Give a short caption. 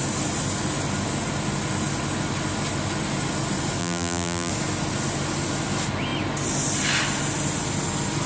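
100 W CO2 laser cutting machine at work cutting felt: a steady high hiss over a machine hum, the hiss cutting out for a moment several times.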